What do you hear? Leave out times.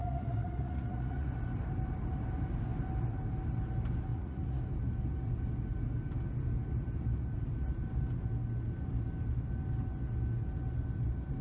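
Boeing 787-9's turbofan engines spooling up to takeoff thrust, heard from inside the cabin.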